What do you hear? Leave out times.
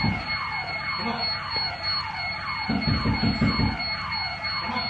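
House alarm siren sounding.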